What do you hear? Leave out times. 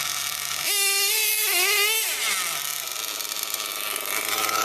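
Nitro RC truck's ERCM Picco .28 two-stroke glow engine with an ERCM Endbleed tuned pipe, revving up and down as it drives around. It runs loudest and highest in pitch a few times as the truck passes near, and drops back to a lower buzz in between.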